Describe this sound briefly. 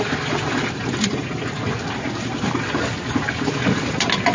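Scattered metallic clicks and knocks of hand tools worked on a car's rear wheel hub nut, with a socket and bar on the nut.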